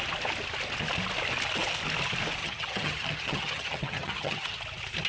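Fish packed tight in a net thrashing in shallow water as hands grab at them: constant splashing and sloshing, with many small sharp slaps.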